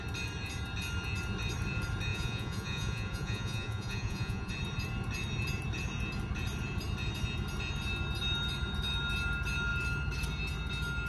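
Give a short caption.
Two EMD GP15-1 diesel locomotives passing slowly over a grade crossing, their 12-cylinder engines giving a steady low rumble.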